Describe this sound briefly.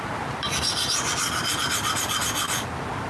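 Knife blade stroked rapidly back and forth on a handheld sharpening stone, making a quick rhythmic scraping.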